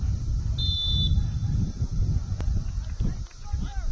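Wind rumbling on the microphone, with one short, high referee's whistle blast about a second in and a single sharp click a little past the middle.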